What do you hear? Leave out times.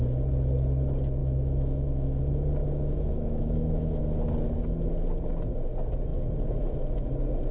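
Jeep engine running at low trail speed, a steady low drone whose pitch rises and falls a little with the throttle.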